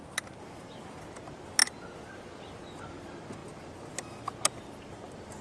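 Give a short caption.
A handful of short, sharp clicks and taps of small metal and plastic fittings being handled while a snowboard carrier clamp is mounted on a roof rack bar.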